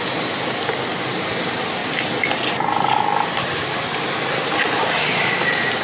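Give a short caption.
Sharp crunching clicks as long-tailed macaques bite kernels off an ear of corn, a few scattered snaps, over a faint steady high hiss.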